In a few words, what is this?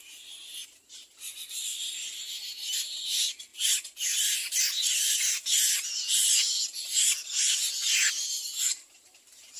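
egret chicks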